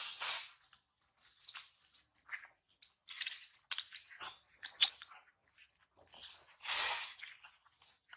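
Leaves rustling and crackling in irregular bursts as a baby macaque climbs through the branches close by. There is a longer rustle near the start and another about six and a half seconds in, with scattered crackles between them and one sharp snap about four and a half seconds in.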